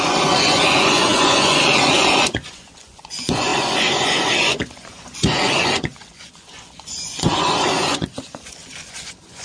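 Handheld gas blowtorch firing in about four blasts of loud hissing flame, each starting with a sharp click, with the last one short. The flame is heating a frozen truck disc brake to thaw it.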